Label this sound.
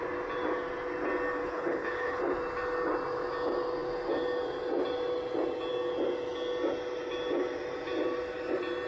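model train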